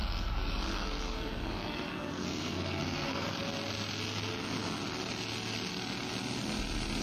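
Engine noise of a large radio-controlled model aircraft in flight, a steady drone that grows a little louder near the end.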